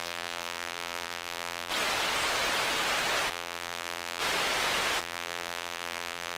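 Steady, even rush of river water running over rock.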